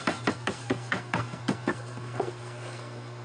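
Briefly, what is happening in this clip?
Industrial sewing machine stitching leather.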